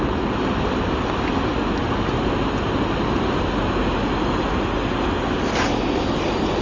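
Steady rush of water pouring from a spillway outlet and churning the pool below, with a single sharp click about five and a half seconds in.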